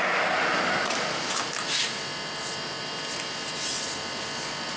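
Microcut Buffalo-Seiki 1740 centre lathe winding down after being switched off, its gear whine fading over about two seconds. A few light metallic clicks follow as the machine is handled.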